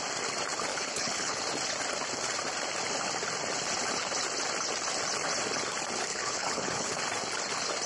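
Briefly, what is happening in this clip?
Steady outdoor forest ambience: a continuous high-pitched, rapidly pulsing buzz over a soft rushing hiss, with a few faint ticks.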